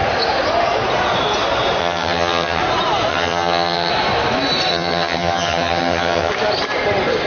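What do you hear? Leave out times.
Basketballs being dribbled on a hardwood gym floor amid the chatter of players and spectators, echoing in a large hall, with short high squeaks now and then.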